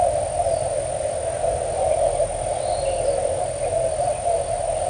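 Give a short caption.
Wild birds chirping now and then over a steady low hum and a thin high steady tone.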